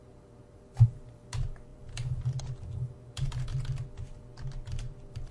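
Computer keyboard being typed on: irregular clusters of key presses, with one sharper knock about half a second in.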